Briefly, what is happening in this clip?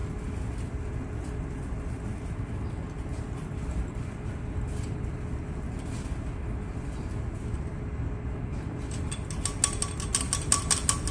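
Steady low hum of the lab while the lower water layer drains from a glass separatory funnel.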